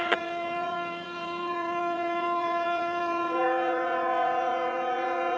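Ship horns holding steady tones together as a chord, with a second, higher horn chord joining about three and a half seconds in. A brief wavering sound cuts across at the very start.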